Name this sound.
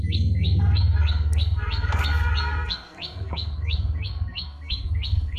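bird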